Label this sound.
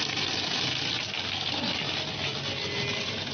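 hose spray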